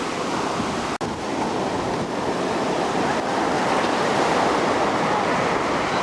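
Ocean surf breaking and washing up the beach, a steady loud rush of water, with a brief cut-out about a second in.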